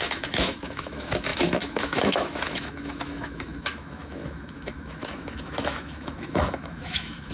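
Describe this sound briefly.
Plastic food packaging being handled and torn open.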